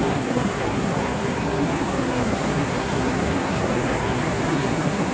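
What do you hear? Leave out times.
A muddy mountain river in flood, its turbulent water rushing past in a steady, unbroken wash of noise.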